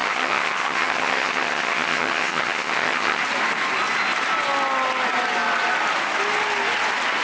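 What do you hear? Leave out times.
Large audience applauding steadily, with a few scattered voices calling out over the clapping.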